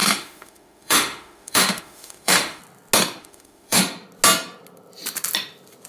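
Hammer striking a homemade steel cutting frame, about eight sharp ringing blows a little over half a second apart, driving its sharpened edge down through a ceramic fibre blanket to cut a forge-lining panel. A few lighter knocks follow near the end.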